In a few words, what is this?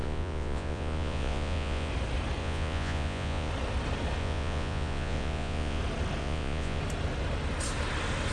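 truck engine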